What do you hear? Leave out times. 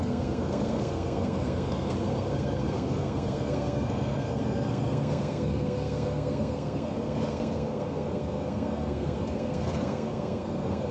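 Interior of an Iveco Urbanway 18 articulated natural-gas (CNG) bus on the move: steady engine hum and road noise, with a whining tone that slowly rises and falls in pitch as the bus speeds up and slows.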